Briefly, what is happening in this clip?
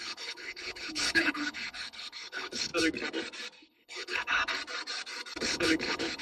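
SB7 spirit box sweeping through radio stations, played through the car stereo's speakers.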